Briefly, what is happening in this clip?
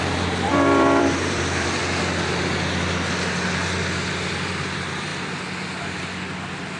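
Approaching diesel freight locomotive running steadily.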